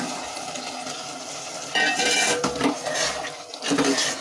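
Soaked kidney beans tipped from a steel bowl into a metal pressure cooker of fried masala, then a metal spoon clanking and scraping against the cooker as they are stirred in, loudest about two seconds in and again near the end.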